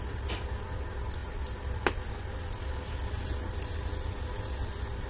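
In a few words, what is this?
tweezers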